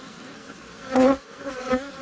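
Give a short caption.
Steady buzzing of a colony of Carpathian honey bees around an opened hive.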